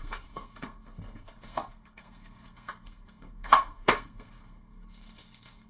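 A cardboard trading-card box and a foil-wrapped card pack handled on a table: scattered taps and rustles, with two louder knocks about three and a half seconds in, half a second apart, and faint foil crinkling near the end.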